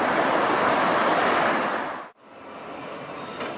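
Steady hiss of road traffic on the street below. It cuts off suddenly about two seconds in, and a quieter street hum follows.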